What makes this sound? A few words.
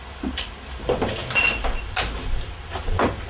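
knocking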